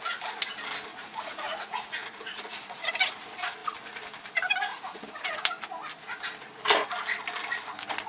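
A stiff brush scrubbing and a metal tool scraping at the grimy casing of an old Elgin sewing machine, in short scratchy strokes, with one sharp knock about six and a half seconds in. Birds chirp in the background.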